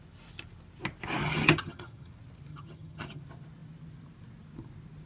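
A small screwdriver turning a tiny side screw into the metal housing of a Blazer ES-1000 butane torch, with light clicks of handling and a short scraping rub about a second in.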